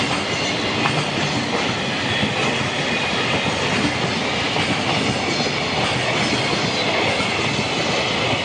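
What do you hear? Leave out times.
Container flatcars of a JR Freight train rolling past close by: a steady loud rumble and clatter of steel wheels on the rails, with a thin high squeal from the wheels running through it.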